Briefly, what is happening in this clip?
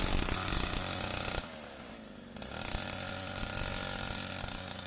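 Small engine of a kids' mini dirt bike running hard under way.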